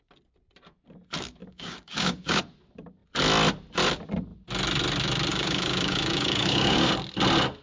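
A cordless impact wrench drives suspension bolts in a series of short bursts, then runs steadily for about two and a half seconds from about four and a half seconds in, followed by two more short bursts.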